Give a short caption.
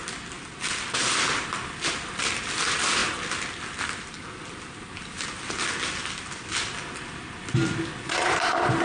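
A cellophane bag crinkling and crackling as a kitten plays in it and paws it, in irregular bursts of sharp crackles.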